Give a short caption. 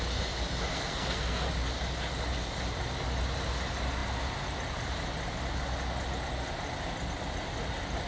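Pt47 steam locomotive pulling a train away into the distance, heard as a steady low rumble with wind on the microphone.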